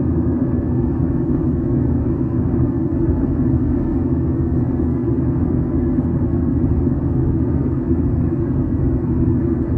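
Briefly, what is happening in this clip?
Steady drone of an airliner's engines and rushing airflow heard inside the passenger cabin during the climb-out after takeoff.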